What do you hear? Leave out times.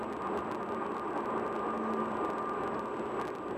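Steady road noise inside a car cabin at highway speed: tyres on the pavement and the car's engine, with an even hum that holds without change.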